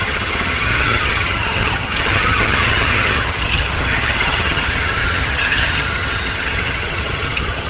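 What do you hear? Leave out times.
Motorbike engine running at riding speed off-road, its drone mixed with steady wind buffeting on the bike-mounted camera's microphone.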